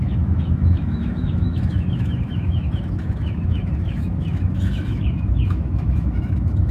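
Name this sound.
bird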